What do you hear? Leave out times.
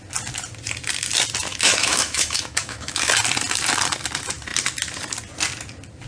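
Shiny foil wrappers of Panini Select trading-card packs being torn open and crinkled by hand, in repeated bursts of crackling with brief quiet gaps between.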